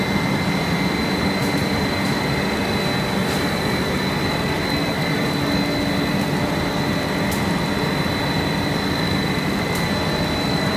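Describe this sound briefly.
PET sheet extrusion line running: a steady industrial machinery drone with a constant high whine over a low hum, and a few faint clicks scattered through.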